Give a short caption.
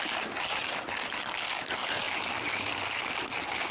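River water flowing steadily, with scattered sharp clicks and knocks.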